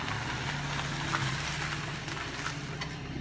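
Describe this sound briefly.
Small hatchback's engine running steadily at low revs, with a few sharp clicks along the way.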